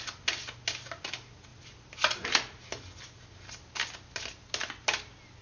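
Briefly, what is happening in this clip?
Oracle cards being shuffled and dealt by hand: runs of quick, crisp card snaps and flicks in several clusters, with short pauses between them.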